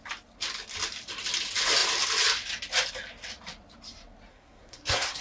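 Handling noises of a router being unpacked. A sharp click comes first, then a couple of seconds of rustling and crinkling packaging, then a few more clicks and knocks.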